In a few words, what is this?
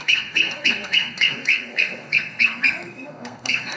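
cockatiel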